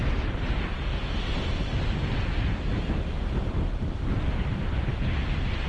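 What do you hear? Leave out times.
Surf washing on a beach under heavy wind buffeting the microphone, a steady rushing noise with a deep rumble that swells and eases.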